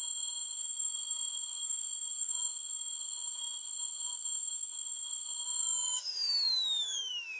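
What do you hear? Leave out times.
Whistling kettle at the boil: the spout whistle sounds a loud, steady high-pitched tone made of several pitches together.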